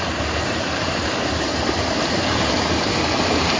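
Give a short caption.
Creek water rushing over a small spillway and churning into the pool below, a steady, even rush.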